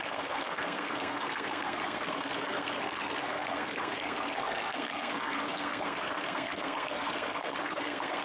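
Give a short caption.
Shallow stream running over cobbles and rocks, a steady babbling and trickling of water that does not change.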